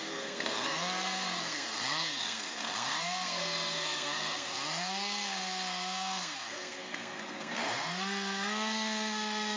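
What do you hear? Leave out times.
Stihl chainsaw running at full throttle, its engine pitch dipping and recovering several times as the chain bites into a wooden post.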